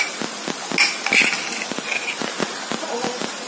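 A few sharp, faint clicks or taps. The loudest comes right at the start and another about a second in, followed by a short faint high tone.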